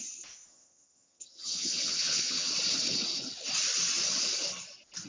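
Marinated chicken satay skewers sizzling on a hot stovetop grill. The hiss dies away, then comes back in two stretches, with a light click about a second in and another near the end.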